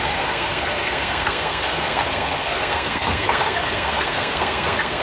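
Chicken stir-frying in butter in a pan: a steady sizzle with scattered small crackles and one sharper click about three seconds in.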